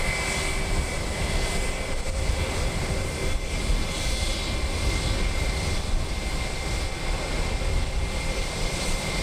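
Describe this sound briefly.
Airbus A320's IAE V2500 turbofans running at taxi power as the airliner taxis and turns close by: a steady jet rush and whine.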